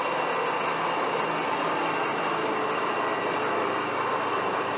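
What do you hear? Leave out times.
DoAll horizontal metal-cutting bandsaw running steadily.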